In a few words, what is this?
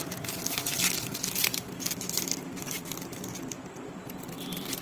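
wrapper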